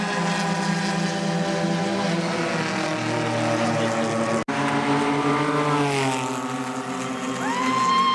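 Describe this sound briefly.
Mazda Miata race car engine heard from inside the cockpit, pitch climbing and dropping again and again as it revs up and shifts through the gears.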